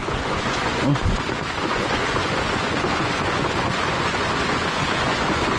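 Steady rain falling on waterlogged ground and trees, with a brief low thump just over a second in.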